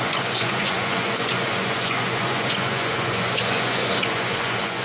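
Balut eggshells being cracked and peeled by hand, giving scattered small crackling clicks, mixed with close chewing. A steady low hum runs underneath.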